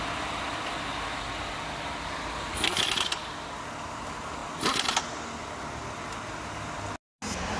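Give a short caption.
Toyota 2.5-litre V6 engine idling steadily, heard over the open engine bay.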